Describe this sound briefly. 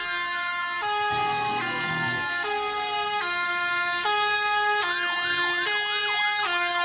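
Sirens of a fire engine and an ambulance driving past, several sounding together in different patterns: falling wails, stepped alternating tones and quick yelps.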